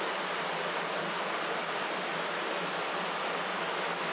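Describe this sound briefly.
Wastewater rushing through a sewer: a steady, unbroken rushing noise with little deep rumble.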